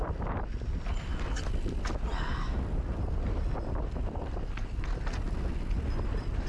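Mountain bike riding down a rocky trail: steady wind rumble on the action camera's microphone, with frequent rattles and knocks from the bike and tyres over rock.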